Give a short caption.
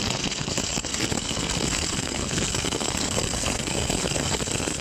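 Caterham Seven race car engine heard from an onboard camera. The engine note falls away on a lift for a corner.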